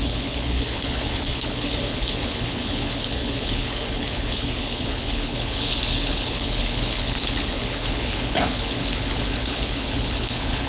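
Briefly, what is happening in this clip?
Melted butter sizzling steadily in a hot frying pan around pancake batter and bacon.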